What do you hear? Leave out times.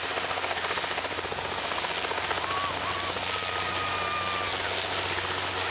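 Sikorsky S-58 helicopter running on the ground, its rotor turning steadily with a high whine.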